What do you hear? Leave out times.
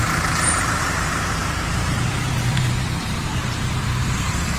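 Motor vehicle engines running steadily at low revs, with a constant low hum and light road-traffic noise.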